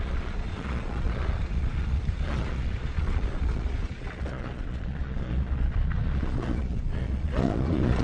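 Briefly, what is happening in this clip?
Wind buffeting the microphone of a mountain bike rider's camera at speed on a fast descent, a steady low rumble under the rush of tyres on the trail. Occasional sharp knocks come through, about a dozen across the run.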